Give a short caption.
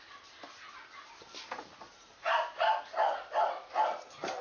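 A dog barking in two quick runs of about half a dozen barks each.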